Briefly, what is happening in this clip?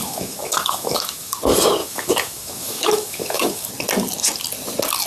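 A person eating noodles and boiled potatoes close to the microphone: chewing and drawing in noodles, with many sharp, irregular wet mouth clicks.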